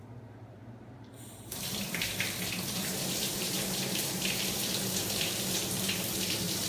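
A faint low hum, then a little over a second in water suddenly starts running from a bathroom tap and keeps flowing steadily.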